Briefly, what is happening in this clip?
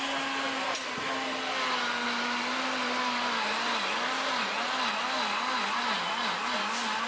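Electric blender motor running steadily at full speed.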